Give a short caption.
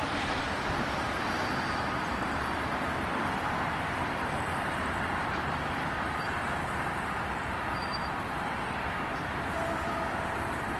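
Demolition site noise: heavy machinery running steadily.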